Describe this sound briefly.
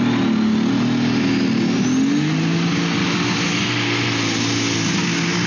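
Light super stock pulling tractor's turbocharged engine under full load on a pull.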